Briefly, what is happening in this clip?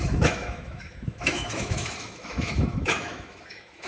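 A 2 m welded wire mesh machine running through its welding cycle, with a low mechanical rumble.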